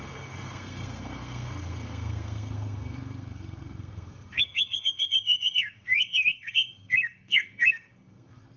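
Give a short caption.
Cucak ijo (greater green leafbird) singing in four bursts of quick, loud whistled notes, each note falling in pitch, over a steady low background rumble.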